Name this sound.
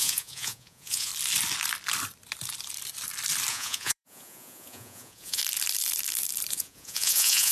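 slime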